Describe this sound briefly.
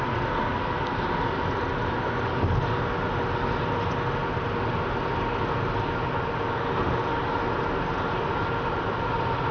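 Car driving at highway speed, heard inside the cabin: steady road and tyre noise with a faint drone that slowly drifts lower in pitch.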